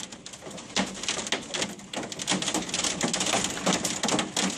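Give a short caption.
Hailstones pelting the office window and the building, heard from inside behind the glass.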